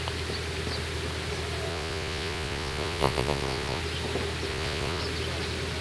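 Steady low outdoor hum on the microphone with faint high chirps, and a quick cluster of three sharp clicks about three seconds in.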